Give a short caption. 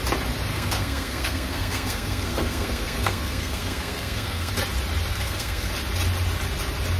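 Cabbage frying in bacon and sausage fat in a large pot: a steady sizzle with scattered crackles.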